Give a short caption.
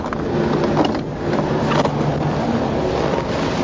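Indistinct, muffled voices of officers over steady roadside engine and wind noise on a police microphone, with frequent rustling and knocking.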